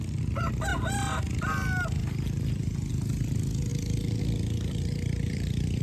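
A rooster crowing once, about half a second in, in several short connected notes, over a steady low rumble.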